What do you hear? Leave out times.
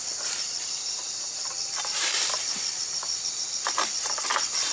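Insects chirring steadily in a high band, with several short rustling, scraping sounds as an egrek pole-sickle is raised into the crown of an oil palm.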